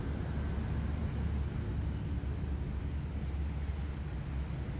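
Steady rush of wind over the microphone of a moving motorbike, with a heavy low rumble and road and engine noise underneath.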